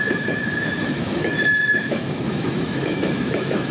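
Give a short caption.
A GWR Hitachi intercity express train running along the platform: a steady rumble of wheels on the rails, with a thin high-pitched squeal coming and going over it.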